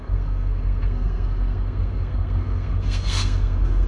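Low, steady rumble of an approaching diesel locomotive, with a short hiss about two and a half seconds in.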